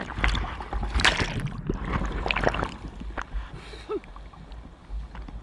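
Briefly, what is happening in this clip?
Seawater sloshing and splashing around an action camera at the surface.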